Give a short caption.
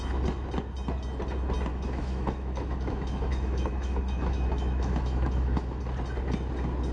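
Passenger train passing a grade crossing, its coach wheels clicking rapidly over the rail joints.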